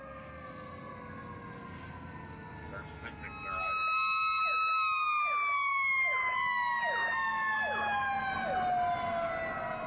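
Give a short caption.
Fire truck sirens wailing, their pitch rising and falling in long slow sweeps, as several fire trucks pass one after another.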